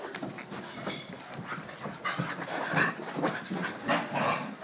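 Dogs play-fighting at close range, panting hard amid scuffling noises, with louder bursts in the second half.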